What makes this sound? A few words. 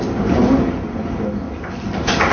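applause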